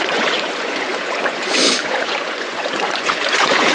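Fast river current rushing and splashing around wading legs, with two louder bursts, about two seconds in and near the end.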